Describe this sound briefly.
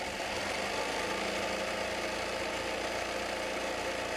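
Electric sewing machine running steadily at speed, stitching a long strip of material.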